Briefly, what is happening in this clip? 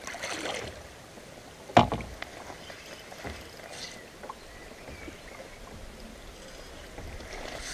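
Choppy water lapping against a kayak's hull and outrigger pontoons, with a handful of sharp knocks.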